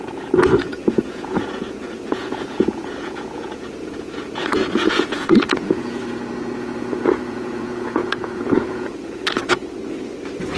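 Honeybees humming inside an indoor observation hive, a steady low buzz. Scattered sharp clicks and knocks sound over it.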